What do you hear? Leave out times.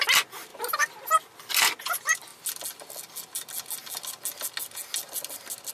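Small metal parts and hand tools clinking and rattling as they are handled.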